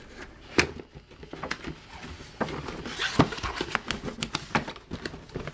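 Cardboard toy box being turned over and handled to open it: scattered taps, clicks and scrapes of fingers on cardboard, with a sharper knock about half a second in and another about three seconds in, and busier rustling in the second half.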